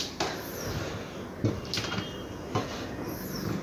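About five faint, sharp clicks and light knocks, irregularly spaced, against low room tone.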